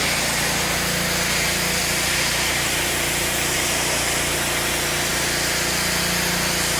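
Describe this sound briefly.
Pressure washer running and spraying a high-pressure jet of water: a steady motor hum under a wide, even hiss of spray.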